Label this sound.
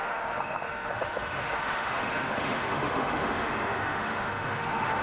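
traffic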